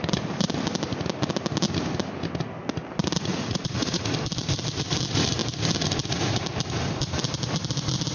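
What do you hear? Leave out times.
Fireworks crackling and banging.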